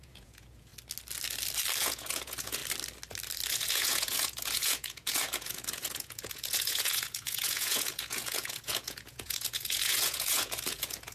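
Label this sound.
card pack wrapper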